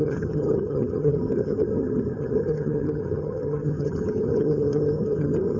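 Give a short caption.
Steady, muffled underwater rumble with bubbling, the sound of air streaming out of sea-walking diving helmets.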